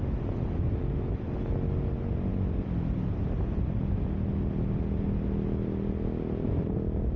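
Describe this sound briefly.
Wind rushing over the microphone of a camera on a moving car, over a low engine and road rumble with faint drifting engine tones.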